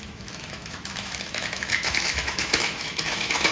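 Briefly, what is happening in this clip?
Plastic snack wrappers crinkling and crackling as small packets are torn open and emptied into a bowl, in quick irregular clicks.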